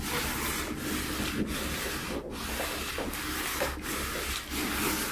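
A clothes iron sliding back and forth over a sheet of parchment paper: a faint, dry rubbing in repeated strokes.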